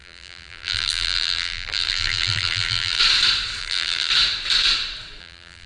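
Airsoft electric rifles firing full-auto bursts, a rapid mechanical rattle of gearbox and shots: a burst about half a second in, a longer burst from about one and a half to three and a half seconds in, then several short bursts.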